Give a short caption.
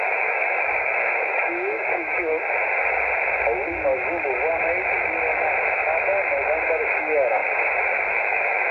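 Xiegu X5105 shortwave transceiver's speaker in receive on the 17-metre band in USB mode, giving steady hiss through its narrow sideband filter.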